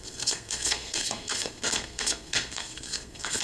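A deck of Ascended Masters oracle cards being shuffled by hand: quick, irregular papery snaps and flicks, about three or four a second.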